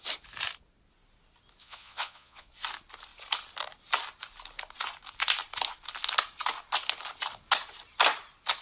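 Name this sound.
slime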